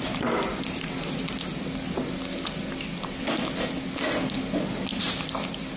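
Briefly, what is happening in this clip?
Scattered small taps, clicks and rustles of baby monkeys handling and eating fruit.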